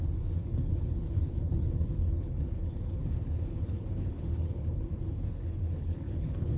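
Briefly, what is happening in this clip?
Steady low rumble of a car driving on a wet road, heard from inside the cabin: engine and tyre noise.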